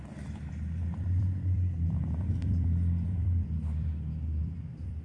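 A low, steady rumble that swells within the first second or so, holds for a few seconds and then fades away. A single sharp knock comes near the end.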